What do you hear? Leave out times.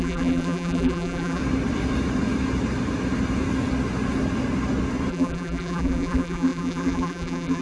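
KRL electric commuter train approaching the station, its running noise and motor hum steady throughout.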